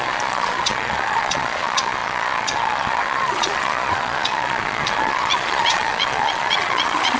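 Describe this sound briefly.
Dense chorus of a large flock of waterbirds calling across open water.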